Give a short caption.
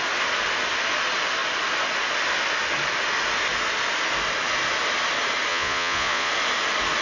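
FS Gr. 625 steam locomotive standing with steam venting: a steady, loud hiss with no beat.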